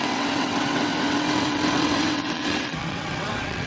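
Small motorcycle engine running under way with a passenger aboard, its pitch creeping up and then dropping suddenly about three seconds in, over wind and road noise.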